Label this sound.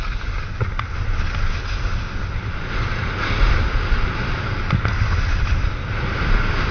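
skiing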